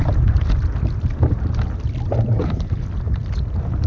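Wind rumbling on the microphone, with faint scattered light knocks and clicks over it.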